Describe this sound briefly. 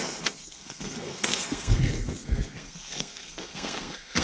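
Footsteps crunching and plunging through deep snow in winter boots, an irregular run of soft crunches and thumps with a few heavier steps.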